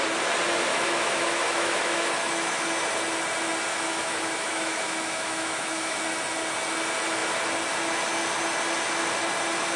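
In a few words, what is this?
model airplane motor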